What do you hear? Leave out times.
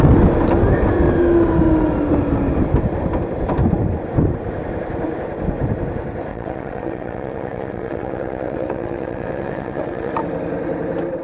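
Yamaha DragStar Classic V-twin cruiser engine running at road speed, heavily mixed with wind rush and buffeting on the action camera's microphone.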